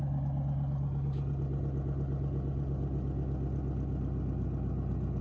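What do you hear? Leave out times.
A 2012 Dodge Charger R/T's 5.7-litre Hemi V8 idling steadily after a cold start, heard close to its straight-piped exhaust tips.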